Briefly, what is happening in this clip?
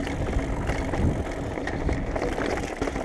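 Mountain bike rolling fast over dirt and rocky singletrack: tyre noise on the gravel with the bike rattling and thudding over bumps, and wind rumbling on the microphone.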